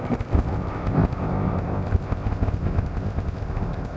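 Yamaha Majesty maxi scooter riding at a steady road speed: a steady drone of engine and road noise, with wind rushing over the microphone.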